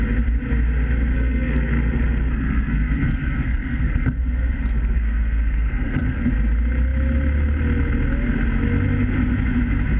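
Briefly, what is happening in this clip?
Valtra N101 tractor's four-cylinder diesel engine running steadily under a snow-plowing load, heard from inside the cab.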